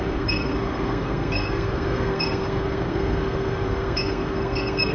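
Short high beeps from a cryolipolysis machine's touchscreen as its settings are tapped in, several single beeps spaced irregularly and coming closer together near the end, over the machine's steady pitched running hum.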